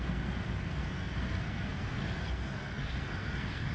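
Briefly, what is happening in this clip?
Honda CB1000R's inline-four engine running steadily at road speed, mixed with wind rushing over the microphone as a heavy, even low rumble.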